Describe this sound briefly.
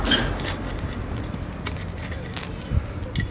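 Low steady outdoor rumble with scattered light clicks and knocks.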